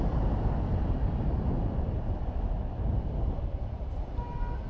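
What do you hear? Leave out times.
Wind rushing over the microphone of a bicycle-mounted camera while riding along a paved road.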